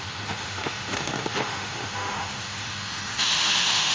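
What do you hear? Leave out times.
Plastic bag crinkling and clicking as frozen jicama strips are tipped into a pan of carrots.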